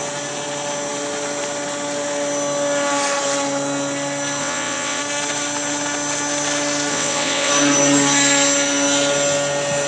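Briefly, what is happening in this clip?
Radio-controlled model airboat's motor and air propeller running at a steady pitch with a constant whine, swelling louder a few times.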